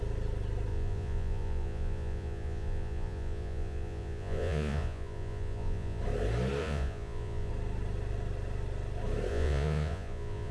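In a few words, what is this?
motorcycle engine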